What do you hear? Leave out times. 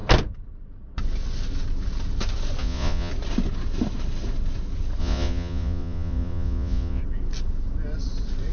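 Parked car with a steady low rumble, as grocery orders are loaded into the back seat through the open rear door.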